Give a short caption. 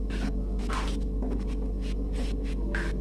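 Spatula stirring thick spaghetti sauce in a frying pan: a run of irregular scrapes and light clicks against the pan, over a steady low hum.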